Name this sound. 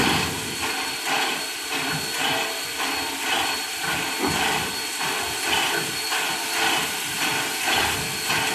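steam locomotive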